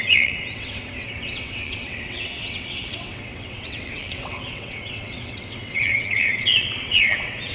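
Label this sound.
bird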